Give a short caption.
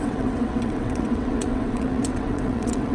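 Scattered small clicks and scrapes of hard plastic model-kit parts on a fiddler crab figure being handled and pressed, over a steady low hum.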